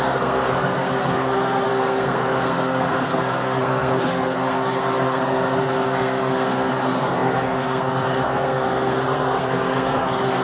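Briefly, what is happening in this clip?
A steady, unchanging machine hum: several held tones over a hiss.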